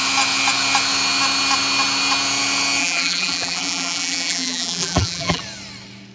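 A small high-speed rotary tool runs steadily with a whine while the Glock trigger bar's metal contact surface is polished smooth. About four and a half seconds in, it is switched off and its pitch falls as it winds down, with two light knocks at the same time.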